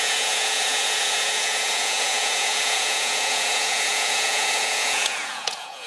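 Handheld hair dryer blowing steadily, its motor humming at a constant pitch under the rush of air. About four and a half seconds in it is switched off and the motor winds down with a falling pitch.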